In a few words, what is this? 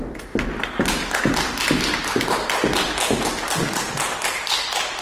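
applause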